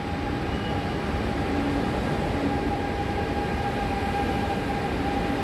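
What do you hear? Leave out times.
Double-deck RER A electric train pulling into an underground station platform, with a steady rumble and electric whine that grow louder as it draws alongside.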